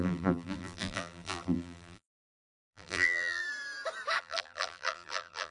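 A thump, then a person laughing hard in quick, even bursts, about four a second, after a short break.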